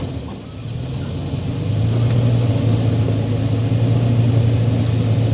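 Toyota FJ Cruiser's V6 engine pulling under load as the truck climbs out of a sand rut onto plastic recovery boards. It gets louder about one and a half seconds in and then holds a steady drone.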